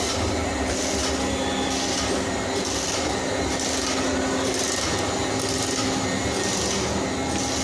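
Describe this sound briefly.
Hikari label printing machine running.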